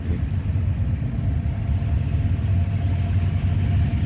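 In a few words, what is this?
freight train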